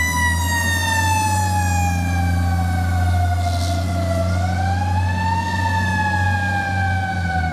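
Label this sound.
fire truck siren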